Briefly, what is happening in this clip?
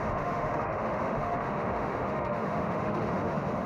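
Steady, even rush of surf breaking along a sand beach, with no distinct individual sounds.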